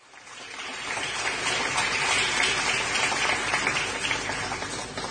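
A faint, dense patter of many small crackles that swells in over the first second and eases off near the end.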